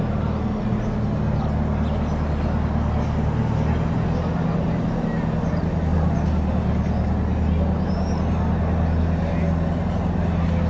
Rethymno, Crete, old harbour soundscape
Rethymno, Greece, 29 April 2019